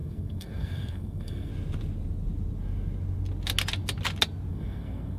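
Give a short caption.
Light mechanical clicks from handling an FX Impact MKII air rifle while readying a shot.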